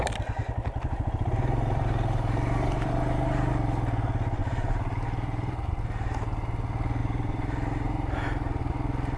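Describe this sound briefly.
Motorcycle engine running under load as the bike is ridden through deep sand and over rocks.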